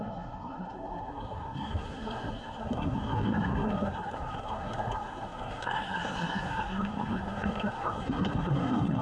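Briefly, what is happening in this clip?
Underwater sound of a scuba diver breathing through a regulator.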